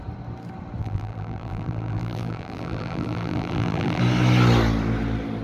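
A motor vehicle passing by on the road. Its engine hum grows louder as it approaches, is loudest about four seconds in, then drops in pitch as it goes past.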